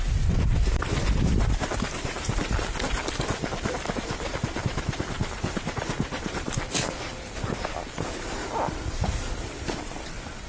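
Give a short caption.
Footsteps on a dirt path strewn with dry straw, irregular, with scattered light crunches and clicks.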